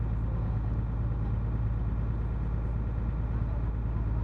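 Motorboat engine running steadily, a low even hum heard from on board.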